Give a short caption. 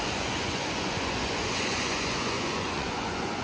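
Ocean surf breaking on a sandy beach.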